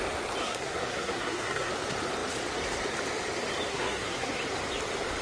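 Steady rush of running water from a creek, an even hiss that holds at one level throughout.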